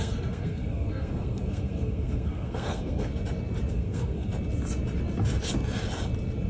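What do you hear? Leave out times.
Black Sharpie felt-tip marker drawing on a paper card: irregular short strokes of the tip rubbing across the paper.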